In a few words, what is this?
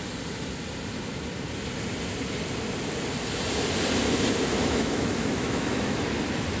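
ocean waves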